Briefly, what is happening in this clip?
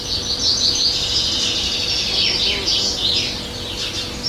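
Small songbirds chirping and twittering rapidly and continuously in the background, with a faint steady low hum underneath.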